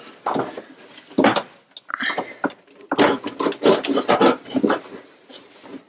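Irregular clicks, knocks and clatter of hands and tools working at the car's bumper, in uneven clusters with no motor running.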